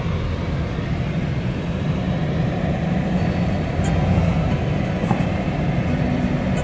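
Road noise inside a moving car's cabin: a steady low rumble of engine and tyres, getting louder about six and a half seconds in.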